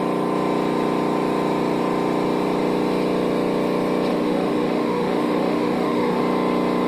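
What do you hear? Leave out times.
Steady mechanical hum: an even drone of several held tones that does not change.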